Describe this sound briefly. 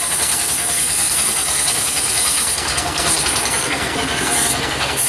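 Mobile bandsaw sawmill driven by a diesel engine, running steadily while a log is fed through the band blade.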